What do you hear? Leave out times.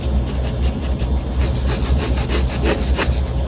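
Pen scratching across sketchbook paper in quick, repeated hatching strokes, faint, over a steady low hum.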